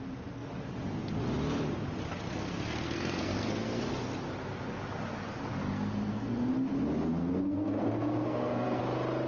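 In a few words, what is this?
car engine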